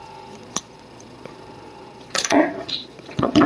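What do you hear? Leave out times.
Plastic building bricks clicking and knocking as a small brick model is pulled apart by hand and pieces are put down: a few scattered sharp clicks.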